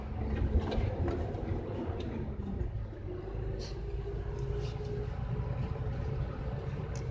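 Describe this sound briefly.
In-cab sound of a Hino 500 FM260TI truck driving on a rough dirt road: the diesel engine running steadily.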